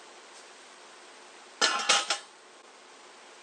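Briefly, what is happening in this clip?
Spatula knocking and clinking against a wok as chicken wings are slid into boiling water, a dozen or so sharp knocks over a steady low hiss of the boil.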